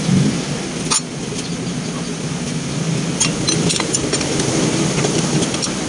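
Sharp metallic clicks and taps from a carburetor being handled and fitted by hand: one louder click about a second in, a quick cluster of several a little after three seconds in, and one more near the end.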